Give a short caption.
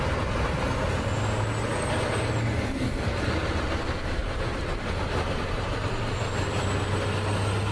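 Heavy truck engine running steadily with a deep hum, without revving.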